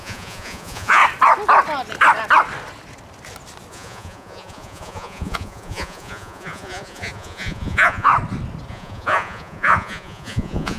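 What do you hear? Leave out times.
Dogs barking at play.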